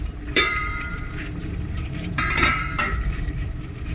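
Stainless steel cooking pot clinking twice, each strike ringing briefly: one sharp clink about half a second in, then a second, rougher clink around two and a half seconds in.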